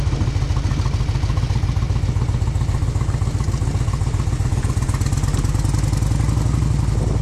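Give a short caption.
A motor vehicle engine running steadily and loudly, with a deep, evenly pulsing hum. It starts abruptly and holds a constant level.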